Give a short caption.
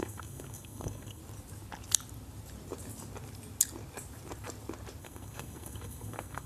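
Close-miked chewing of food, with many small wet mouth clicks, over a steady low fireplace recording crackling in the background.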